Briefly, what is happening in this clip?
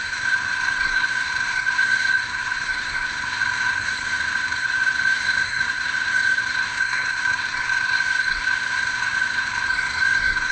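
Motor and propeller of a radio-controlled model Hawker Hurricane running steadily at full power, a constant high whine heard from a camera mounted on the model.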